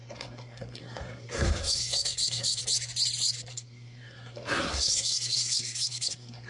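California root borer beetle stridulating: two bouts of rhythmic rasping, each about two seconds long, pulsing about five times a second.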